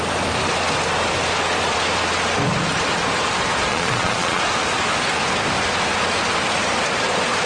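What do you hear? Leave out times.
Muddy water and gravel slurry rushing down a wooden gold-mining sluice, a steady loud hiss.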